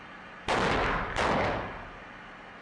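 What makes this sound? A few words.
rifle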